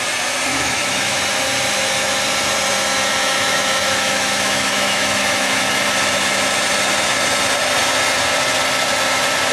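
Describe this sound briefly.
Heat gun running steadily, blowing hot air onto deep-fried potato sticks to crisp them and blow off the excess oil: a steady rush of air with a motor whine.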